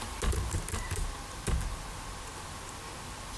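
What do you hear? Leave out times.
Typing on a computer keyboard.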